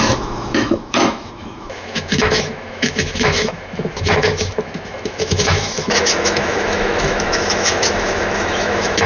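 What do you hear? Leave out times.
A small kitchen knife cutting through a whole apple onto a wooden cutting board.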